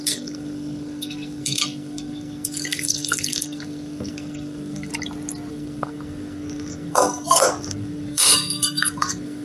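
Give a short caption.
Green chutney water dripping through a fine mesh strainer into a steel bowl.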